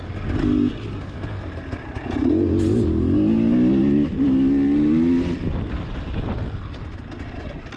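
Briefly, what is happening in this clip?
Dirt bike engine being ridden hard: repeated bursts of throttle, the pitch climbing through each burst and stepping between gears, with the engine dropping back to a lower drone between bursts. A few sharp clicks stand out.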